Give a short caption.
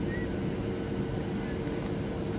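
Steady cabin noise of a Boeing 737-800 on approach: a dense rumble of its CFM56 jet engines and the airflow past the fuselage, with a constant drone running underneath.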